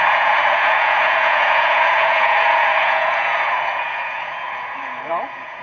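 Large arena crowd cheering loudly and steadily, dying down over the last couple of seconds.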